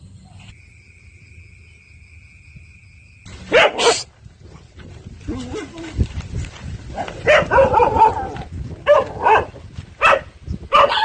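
Dogs barking and yipping in short, loud bursts, repeated several times from about three and a half seconds in. Before that it is quiet apart from a faint steady high tone.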